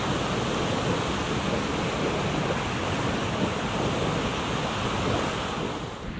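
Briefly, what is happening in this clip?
Steady rushing of strong wind buffeting the microphone over choppy open water, with waves washing against the shore.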